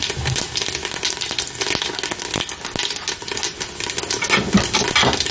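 Whole spices and fennel seeds frying in hot oil in a stainless-steel pot: a steady crackling sizzle with dense small pops and a few louder sharp ones.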